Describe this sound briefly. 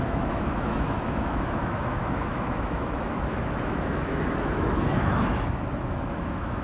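Boeing 747-8 freighter's four GEnx jet engines at takeoff power as it climbs out.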